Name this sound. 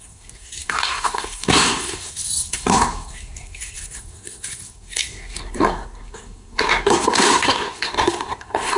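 plastic packaging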